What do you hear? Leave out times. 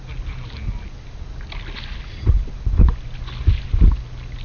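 Water splashing and lapping against a kayak, in irregular soft patches, with several sharp low thumps at uneven intervals and a steady low rumble underneath.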